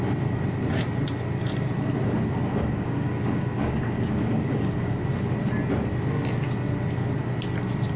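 Steady low hum of convenience-store room noise under eating sounds: chewing, and a few short sharp clicks of wooden chopsticks against a paper tteokbokki cup.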